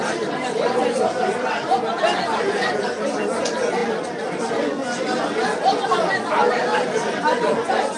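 Many voices praying aloud at the same time, overlapping and out of step with each other, so that no single voice stands out: congregational prayer.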